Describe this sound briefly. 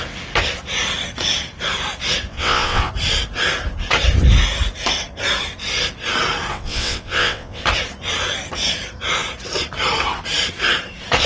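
A man breathing hard and fast in rhythmic gasps, worn out more than five minutes into a set of burpees.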